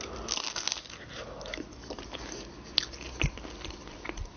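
Biting into a McDonald's fried fruit pie, with a crisp crunch of the crust about half a second in, then chewing with small crackles and mouth clicks.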